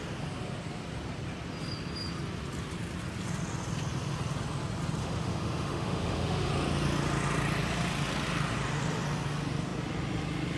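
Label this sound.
road traffic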